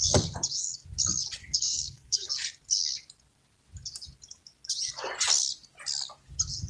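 Bottom longline being hauled in by hand over a small boat's bow: a run of short, irregular clicks and scrapes of the line and gear being handled.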